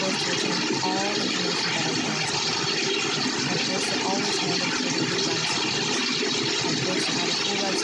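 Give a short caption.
Steady, unbroken rushing water with faint, indistinct layered voices murmuring beneath it, the affirmations of a subliminal track buried under the water sound.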